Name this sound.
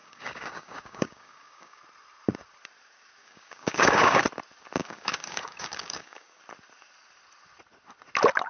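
water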